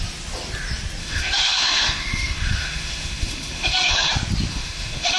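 Three short pitched animal calls, each about half a second long, coming about one and a half, three and a half and five seconds in.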